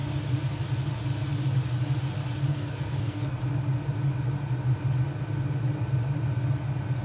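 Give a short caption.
Cubed chicken, potatoes and carrots sizzling in a nonstick skillet over a steady low hum.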